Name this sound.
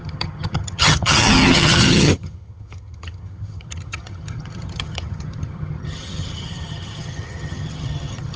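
power drill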